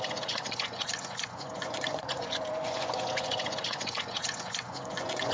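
Mangalitsa–Berkshire cross pig eating wet table scraps, a quiet run of quick wet smacking and slurping clicks.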